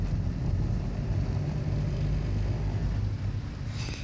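Steady engine and road rumble heard inside the cabin of a moving car.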